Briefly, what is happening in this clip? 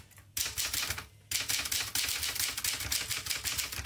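1958 Adler Special manual typewriter being typed on: a rapid run of type-bar strikes on the keys, broken by several short pauses.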